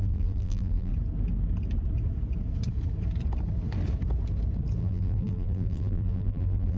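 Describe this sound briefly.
Road noise inside a moving car's cabin: a steady low rumble of tyres and engine.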